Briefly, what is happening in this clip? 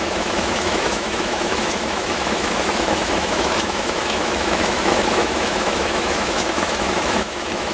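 Heavy rain pouring down steadily onto a river, an even unbroken hiss of a downpour.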